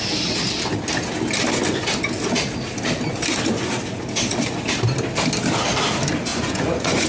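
Caged birds chirping and calling, many short calls overlapping at irregular intervals, over a faint steady low hum.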